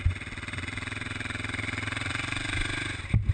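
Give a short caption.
Dirt bike engine running under throttle with the pitch rising and falling as it rides across sand.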